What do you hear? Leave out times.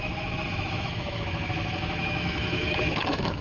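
Electric motors of an RC Magnus-effect aircraft, which drive its spinning rotor-cylinder wings and propeller, whining steadily in flight.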